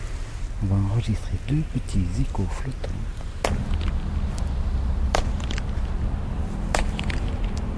circular flutter echoe - Barcelonna Marbella
some places generate a flutter echoe that one can reveal with a simple clap of hands - this one is very specific because made by a circular wall, therefore surrounds you & subtly variates at each step you move - juL
Barcelona, Spain, 26 October 2005, 11:49